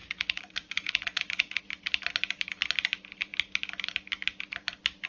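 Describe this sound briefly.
Continuous fast typing on a Monsgeek M1 mechanical keyboard with stock Akko linear silver switches, lubed stabilizers and no switch foam: first Akko CS Crystal Silver switches.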